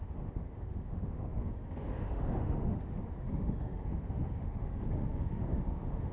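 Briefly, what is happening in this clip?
Off-road motorcycle engine running steadily as it rides down a rough gravel trail, its pitch wavering a little. Heavy wind rumble sits on the helmet microphone.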